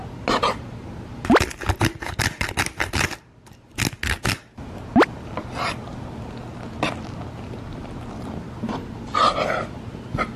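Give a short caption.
Kitchen food-prep sounds: scattered sharp knocks and clicks of utensils.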